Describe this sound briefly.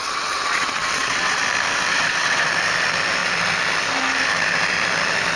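Battery-powered cordless electric chainsaw running and cutting into a log, a steady motor whine with chain noise.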